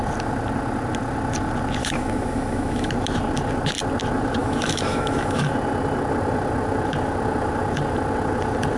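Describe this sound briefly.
An engine idling steadily, heard through a vehicle's windscreen, with scattered sharp clicks and ticks over the drone.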